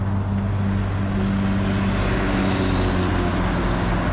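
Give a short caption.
Road traffic passing on a highway.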